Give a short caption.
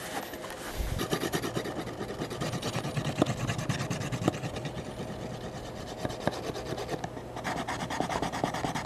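Hand edge slicker rubbed quickly back and forth along the edge of a leather holster, a dry rasping friction: the leather edges being slicked and burnished.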